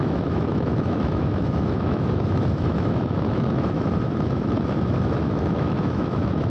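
Steady wind rush on the microphone mixed with the running engine and road noise of a moving motorcycle cruising at a constant speed.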